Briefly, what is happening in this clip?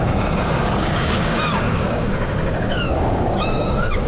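Birds calling in honking, goose-like notes: a few single calls.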